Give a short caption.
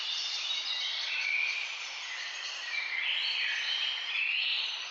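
Many small birds chirping and calling over one another, a dense, continuous chorus of short high chirps that swells and fades a little.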